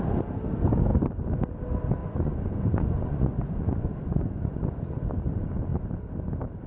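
Tram in motion, heard from aboard: a steady rumble of wheels on rail, with scattered sharp clicks and wind on the microphone, slowly getting quieter toward the end.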